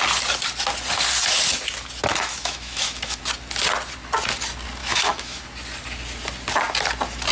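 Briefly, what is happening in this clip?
Crinkly packaging being torn open and rustled by hand: irregular crackling and tearing, with louder bursts now and then.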